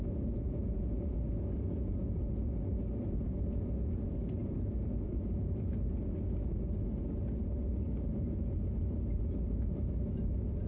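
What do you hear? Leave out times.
Jet airliner's engines and rolling rumble heard from inside the passenger cabin as the aircraft taxis onto the runway and makes its take-off roll.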